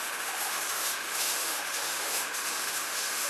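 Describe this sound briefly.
Water from a pump-fed shower nozzle spraying onto the plastic hull of a small boat and splashing onto wet concrete: a steady hissing splatter, with a faint steady whine underneath.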